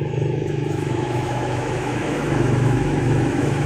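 A motor vehicle engine running steadily, getting a little louder about two and a half seconds in.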